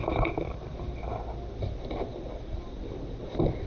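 Hardcover colouring book being handled and shut. There are a few soft taps and paper rustles about half a second in, then a single sharp knock near the end as the cover closes.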